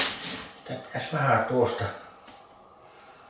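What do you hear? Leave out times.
A man muttering low, unclear speech.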